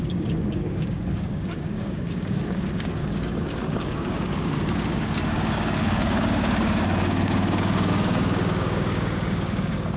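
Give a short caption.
Hoofbeats of a Welsh pony trotting on grass, pulling a carriage, heard as sharp clicks over a steady low rumble.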